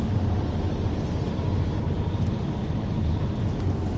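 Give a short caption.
Steady low rumble of tyre and engine noise inside a car's cabin while driving at highway speed.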